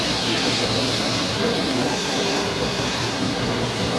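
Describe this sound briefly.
A 300 series Shinkansen standing at the platform, giving off a steady low hum under an even rushing hiss.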